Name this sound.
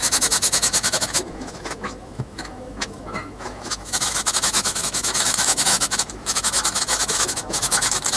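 spray can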